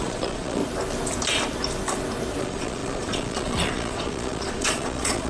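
Close-miked chewing of a mouthful of lobster meat: soft, wet mouth clicks and smacks at irregular intervals.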